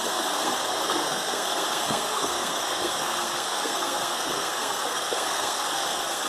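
Small waterfall pouring into a rock pool: a steady rush of falling water.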